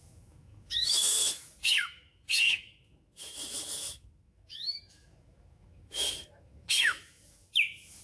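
Caged male green leafbird (cucak ijo) calling in a string of about eight loud separate notes. Some are harsh and hissy, and a couple are quick falling whistles, with short pauses between them.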